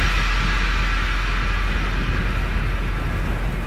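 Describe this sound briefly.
Wind buffeting a handheld camera's microphone on a moving open chairlift.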